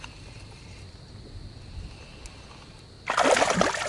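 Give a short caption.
Water splashing and sloshing at the side of a small fishing boat.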